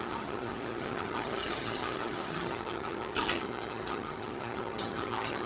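Bottle-gourd koftas deep-frying in mustard oil in a steel pan: a steady sizzle. From about halfway through, the steel slotted spoon clinks sharply against the pan several times.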